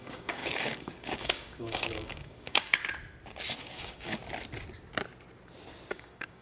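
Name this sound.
cardboard box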